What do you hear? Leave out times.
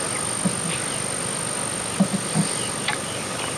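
Steady high-pitched insect drone, with a few faint short knocks and clicks scattered through it.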